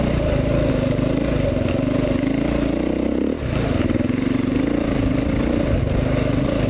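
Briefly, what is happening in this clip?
Enduro motorcycle engine heard from onboard, running and revving up and down again and again as the bike rides an off-road trail.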